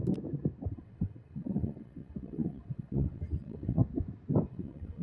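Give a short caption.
Low, uneven rumbling and rustling right at a phone's microphone, with a few faint clicks.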